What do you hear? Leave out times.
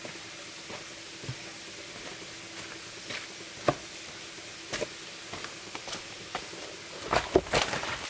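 Rainforest insects trilling steadily at a high pitch.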